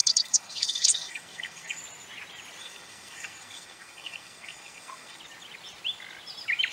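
Birdsong ambience: many small birds chirping and calling over a steady background hiss, with a quick run of rapid high notes in the first second and another cluster of chirps near the end.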